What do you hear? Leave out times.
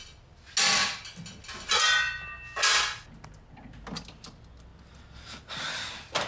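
A refrigerator being opened and rummaged.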